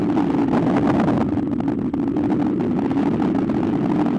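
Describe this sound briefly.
Airflow rushing over the microphone of a camera mounted on a hang glider in flight: a steady, low-pitched wind rush that eases briefly and surges back several times.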